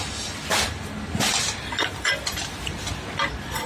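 Sharp metallic clanks and clinks, about seven at uneven intervals, as a flat steel strip is handled and worked against the dies of a hand-operated bending tool.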